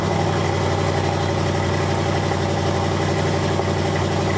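2023 Porsche Cayenne Turbo GT's twin-turbo 4.0-litre V8 idling steadily through its titanium exhaust just after a cold start. The exhaust valves are not fully open while it stands in park.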